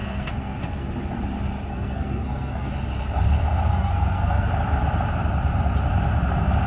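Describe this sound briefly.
Diesel engines of a Tatra dump truck and a Caterpillar M316C wheeled excavator running while the excavator loads soil into the truck.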